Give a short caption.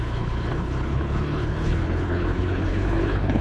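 Honda PCX 125 scooter's single-cylinder engine idling steadily.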